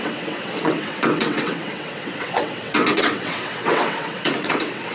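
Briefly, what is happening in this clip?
A steel wrench clicking and knocking against a bolt and the red sheet-metal guard of a combine harvester as the bolt is worked: a string of irregular sharp metallic clicks.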